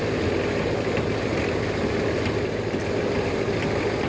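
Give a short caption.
Diesel engine of a Hyundai crawler excavator running steadily as the machine digs and swings soil: a constant heavy engine drone with no distinct knocks or clanks.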